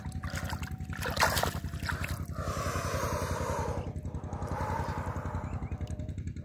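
Hands splashing and sloshing in shallow muddy water, with a few splashy spells, over a small engine running steadily in the background.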